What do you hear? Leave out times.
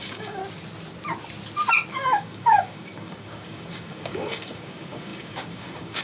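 A litter of young puppies making short, high squeaks and whines as they mouth and play-fight.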